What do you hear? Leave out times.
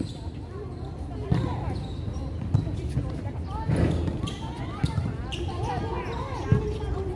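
Outdoor volleyball play.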